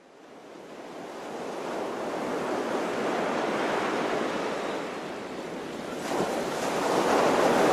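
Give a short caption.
Ocean surf: waves washing in.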